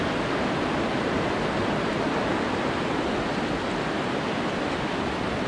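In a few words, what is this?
stream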